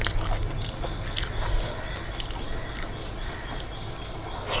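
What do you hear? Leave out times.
Close-miked chewing of a hand-eaten mouthful of khichdi.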